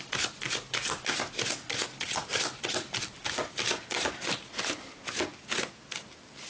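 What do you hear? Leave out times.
A deck of tarot cards shuffled by hand.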